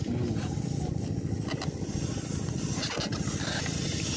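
Long modelling balloon being blown up by mouth, breath pushing into the rubber, with a couple of short sharp sounds about two and three seconds in, over a steady low rumble.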